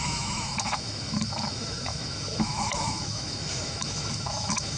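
Steady high-pitched drone of insects such as cicadas or crickets, broken by a few sharp clicks, the loudest about three seconds in.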